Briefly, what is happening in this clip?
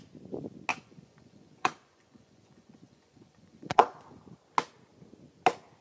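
Sledgehammer blows driving orange plastic felling wedges into the back cut of a large tree.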